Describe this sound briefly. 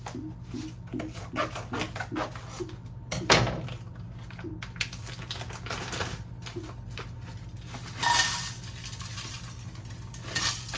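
Plastic seasoning packets rustling and being torn open.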